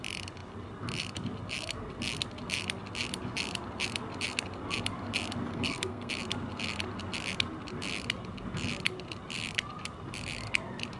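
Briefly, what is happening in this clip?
1925 Elgin ladies' pocket watch being wound at the crown.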